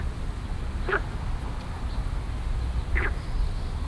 National Museum Of Natural Science, Taiwan - Botanical garden
walking in the Botanical garden, Traffic sound